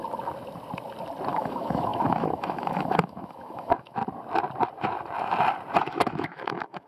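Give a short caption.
Shallow sea water sloshing and gurgling around an underwater camera, with scattered clicks and knocks. It grows choppier.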